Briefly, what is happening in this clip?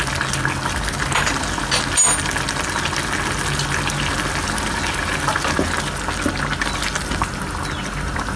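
Thick tomato sauce simmering in a pan, bubbling and popping softly.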